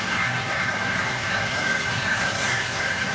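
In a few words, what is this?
crossing bell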